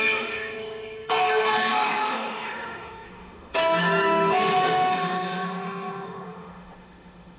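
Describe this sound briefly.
Ambrosian church bells, a ring of five tuned E, F♯, G♯, A and B, sounding one stroke at a time in an uneven, slow sequence, each stroke ringing on and dying away.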